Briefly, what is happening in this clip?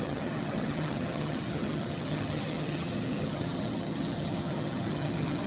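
Baltic Sea surf breaking on a sandy shore: a steady rush of waves, with wind rumbling on the microphone.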